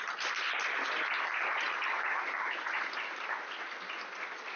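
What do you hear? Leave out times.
Audience applauding: a few scattered claps.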